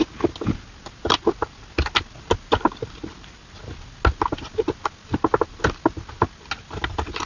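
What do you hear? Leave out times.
Hands handling the wiring inside an opened electric kettle base: irregular small clicks and taps of metal connectors, wires and the plastic housing against the table.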